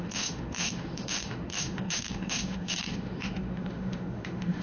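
Shimano Twin Power spinning reel clicking as its front drag knob is unscrewed to take the spool off, about four sharp clicks a second, stopping about three and a half seconds in.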